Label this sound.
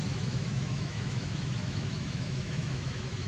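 ambient rumble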